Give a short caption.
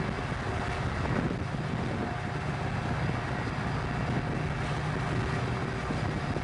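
Diesel locomotives of a freight train running at speed, a steady engine drone over rushing road and wind noise, heard from a vehicle pacing alongside.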